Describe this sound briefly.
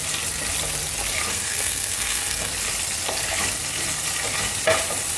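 Green chillies sizzling in a little hot oil in a frying pan, stirred with a wooden spatula.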